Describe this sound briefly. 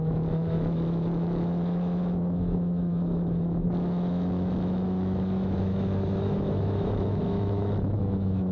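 Nissan 240SX race car's engine running hard at high revs, heard from inside the car.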